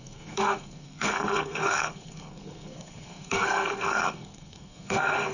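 A metal spoon stirring thick carrot kheer (milk, rice paste and grated carrot) in a metal kadai. There are four scraping strokes, each starting with a clink of the spoon against the pan, and the spoon is kept moving so the kheer does not stick to the bottom.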